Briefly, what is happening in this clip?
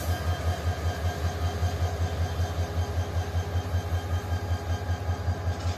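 Diesel-hauled passenger train rolling slowly past.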